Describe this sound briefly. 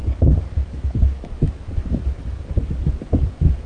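Underwater audio from a GoPro in its waterproof housing.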